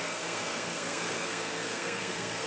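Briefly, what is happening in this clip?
Large radio-controlled Vario CH-47 Chinook scale model helicopters flying, their tandem rotors and drive running with a steady whirring hum of several pitches and a high hiss.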